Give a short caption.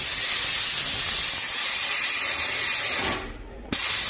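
Jewellery steam cleaner at full pressure, its nozzle blasting hissing steam onto a ring in five blasts with short pauses between them.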